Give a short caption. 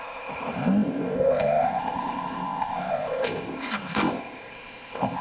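Electric clamp drive of a desktop injection molding machine whining as the mold closes.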